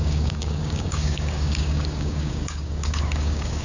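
A cat chewing and biting a small catfish, making scattered sharp crunching clicks over a steady low hum.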